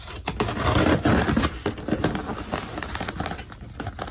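Scissors slicing open a cardboard shipping box, with irregular scraping, tearing and crinkling strokes.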